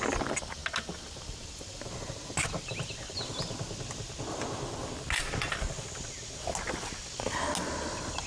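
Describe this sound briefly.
Seneca Dragon Claw .50 caliber PCP air rifle being cocked and loaded by hand: several sharp metallic clicks from its action.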